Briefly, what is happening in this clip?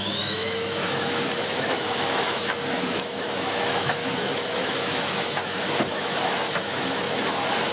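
Numatic James JVP180 bagged 620-watt vacuum cleaner switched on.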